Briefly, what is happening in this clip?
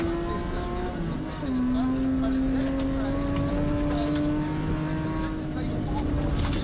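Rally car engine at high revs, heard from inside the cabin.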